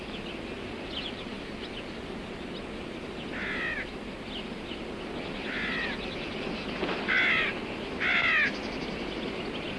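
Crows cawing, four separate caws a second or two apart over a quiet outdoor hush.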